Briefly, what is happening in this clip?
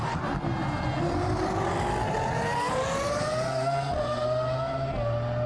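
Racing car engine accelerating hard, its pitch climbing steadily.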